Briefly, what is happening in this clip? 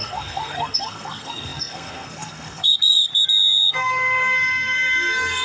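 Road vehicle horns in street traffic.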